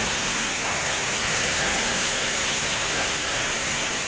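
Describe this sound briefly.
Heavy rain pouring steadily in a strong windstorm, with wind thrashing the trees. Occasional short low thumps of wind buffeting the microphone.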